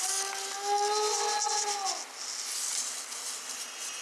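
A child's voice making a dinosaur call: one long held note of about two seconds that drops in pitch as it ends, with a light rustle of the paper cut-out being handled.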